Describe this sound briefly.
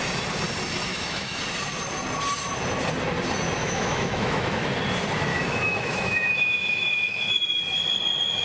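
Open-top coal cars of a long freight train rolling past close by on a curve.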